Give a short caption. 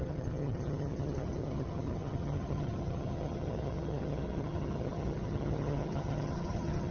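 Diesel locomotive's engine running steadily and loud as it passes, hauling a freight train.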